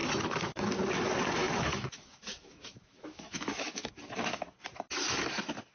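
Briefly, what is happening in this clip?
Plastic pet-food packaging being handled: stiff pouches and a vacuum-sealed bag rustling and crinkling in irregular bursts, with short pauses between.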